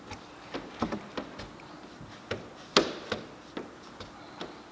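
Scattered light clicks and taps, a dozen or so, the sharpest about three seconds in, from a BlueMax squeegee being worked over wet tint film on a car's rear windscreen, corner by corner.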